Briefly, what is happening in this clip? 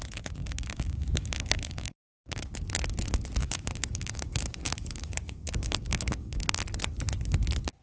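Small campfire of dry twigs and grass burning briskly, crackling and popping densely over a low rush.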